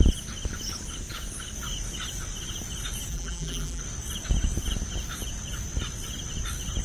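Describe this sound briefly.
Night insects, crickets among them, chirping steadily.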